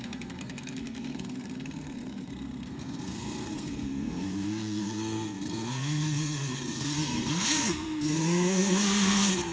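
Yamaha Banshee's two-stroke twin engine revving up and down, its pitch rising and falling again and again with the throttle. It is faint at first and grows louder as the quad comes closer, with one sharp drop and climb in pitch about two-thirds of the way in.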